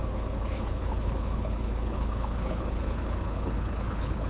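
Fishing boat's engine running, a steady low rumble, with a few faint knocks.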